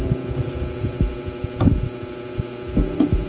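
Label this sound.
electric fan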